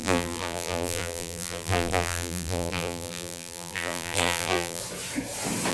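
Cloth duster wiping a whiteboard: faint, irregular swishing strokes as the marker writing is rubbed off.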